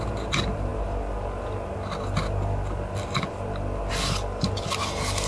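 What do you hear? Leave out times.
Hand carving tool cutting into cottonwood bark: short crisp snicks.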